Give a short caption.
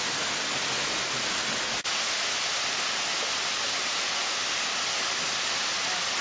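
Waterfall: water pouring over tiered rock ledges into a pool, a steady loud rush of water.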